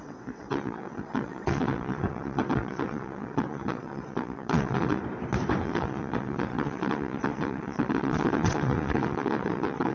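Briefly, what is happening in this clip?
Distant fireworks display.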